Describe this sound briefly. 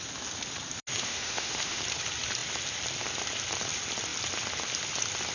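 Heavy rain falling steadily on leaves and plants, broken by brief sudden drop-outs where the clips change.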